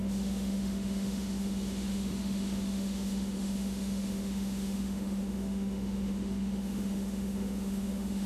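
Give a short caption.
Machinery running with a steady, loud hum on one constant low tone, over a noisy background and a faint high whine.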